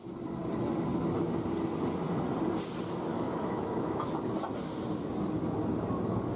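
Diesel-hauled passenger train pulling slowly into the station platform: the locomotive's engine running as it passes, then the coaches rolling by on the rails.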